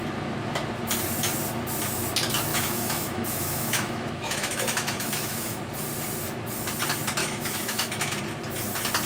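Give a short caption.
Aerosol spray paint cans hissing in short, irregular bursts, faint over steady background noise, as ceiling-fan parts are sprayed white.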